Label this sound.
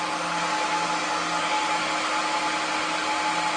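switch fan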